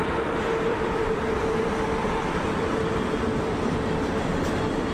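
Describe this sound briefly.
Electric double-deck push-pull regional train passing close by and running away round a curve.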